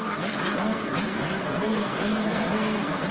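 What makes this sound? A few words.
dirt bike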